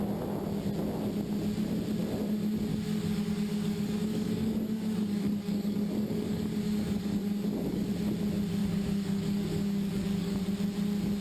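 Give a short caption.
Scorpion Y6 multicopter's six electric motors and propellers (three arms with coaxial motor pairs) running steadily as it hovers, heard close up from the camera on board: a loud, even hum whose pitch wavers slightly.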